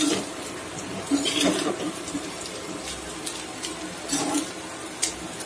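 Perforated steel spatula scraping and turning shallow-fried taro (colocasia) slices in a kadai, with scattered clicks of metal on the pan over a light sizzle of oil on a low flame.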